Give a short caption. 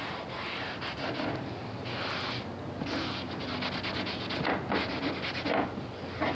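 An acetone-dampened cloth rubbing and wiping over the sanded surface of HDPE boards, cleaning off the last of the sanding dust. The rubbing is a steady hiss.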